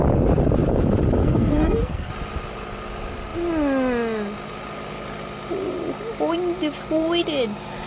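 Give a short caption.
A child's voice making wordless character noises.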